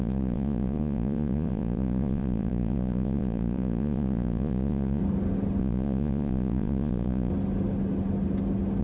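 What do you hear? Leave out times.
Semi truck's diesel engine and road noise droning steadily, heard from inside the cab while cruising, with a constant low hum.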